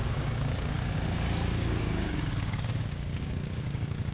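Motorcycle engine running with a steady low exhaust pulse, easing off briefly about three seconds in.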